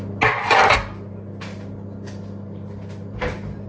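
Two sharp knocks and a short clatter about half a second in, then a faint knock near the end, over a steady low hum: kitchenware being handled and put down.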